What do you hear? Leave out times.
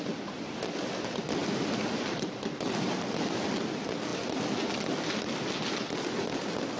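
Strings of firecrackers crackling in a dense, unbroken rattle.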